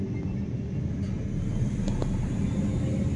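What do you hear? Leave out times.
Mountain train carriage running, heard from inside.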